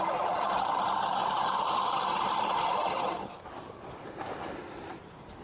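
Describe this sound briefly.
Remington 18-inch manual reel mower being pushed through grass, its spinning reel blades whirring and clattering against the bed knife as they cut.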